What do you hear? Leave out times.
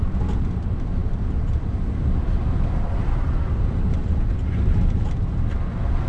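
Mercedes Actros truck's diesel engine and tyre noise heard from inside the cab at motorway cruising speed: a steady low drone.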